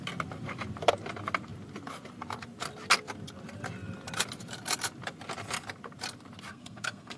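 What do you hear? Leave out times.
Fast-forwarded clatter of items being handled, moved and set down.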